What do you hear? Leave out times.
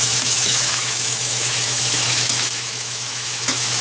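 Marinated ground pork and garlic sizzling in hot oil in a stainless steel skillet, browning, while a metal spatula breaks up and stirs the meat, scraping and clicking against the pan now and then.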